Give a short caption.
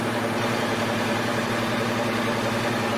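Crown MacroTech 9000i power amplifiers powered up and idling: a steady whir of cooling fans over a low electrical hum.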